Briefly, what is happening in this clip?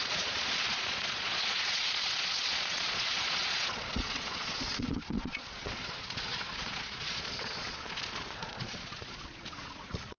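Chives and chili oil sizzling and crackling on a hot stone slab over a wood fire.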